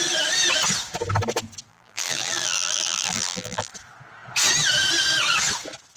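Corded electric drill boring holes through wooden wall studs: three runs of a high motor whine, each about a second and a half, whose pitch sags and wavers as the bit bites into the wood, with a fourth run starting near the end.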